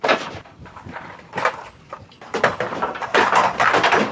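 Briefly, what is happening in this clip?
Lighting tripod stand and LED light panel being handled and set up.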